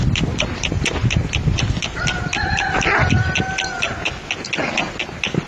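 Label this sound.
horse hooves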